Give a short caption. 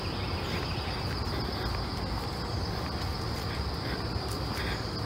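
Insect chorus in summer woodland, a steady unbroken high-pitched trill.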